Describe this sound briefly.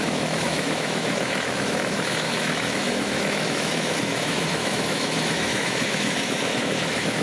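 Bell UH-1H Iroquois (Huey) helicopter running steadily on the ground. Its Lycoming T53 turboshaft and two-bladed main rotor keep turning at a constant speed.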